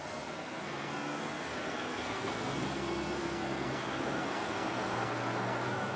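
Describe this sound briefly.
Electric trams running with street traffic.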